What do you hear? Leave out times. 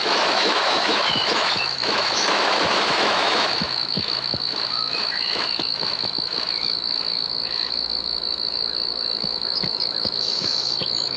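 Steady high-pitched chorus of crickets or similar insects.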